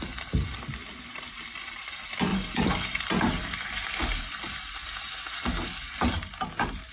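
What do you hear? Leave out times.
Shrimp frying in a nonstick pan with a steady sizzle, while a wooden spatula stirs and scrapes, tapping against the pan in many irregular clicks.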